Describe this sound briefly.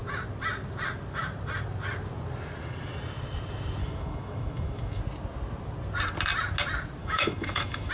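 Small steel brake hardware clicking and clinking against a two-piece AP Racing brake rotor as its ring and bell are handled and turned.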